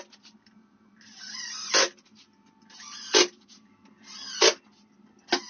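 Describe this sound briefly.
Cordless impact driver driving screws through metal strips into plywood, in about nine short separate bursts.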